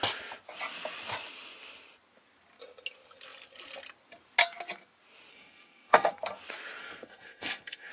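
Water from a steaming aluminium kettle poured into a glass tea mug, with sharp clinks of glass and metal. Near the end, water runs from a washbasin tap into a steel sink and the mug.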